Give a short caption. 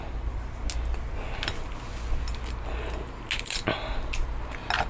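Snow crab leg shells cracking and clicking as they are snapped and pulled apart by hand.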